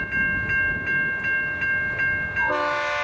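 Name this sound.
level crossing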